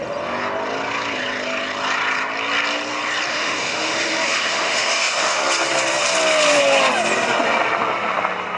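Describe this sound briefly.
Twin-turbo Lamborghini and a turbocharged Pontiac Trans Am accelerating hard side by side in a roll race, their engines rising in pitch through the gears with a drop at each shift.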